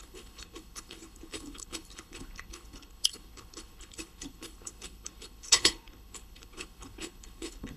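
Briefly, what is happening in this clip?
Close-miked chewing with wet mouth sounds.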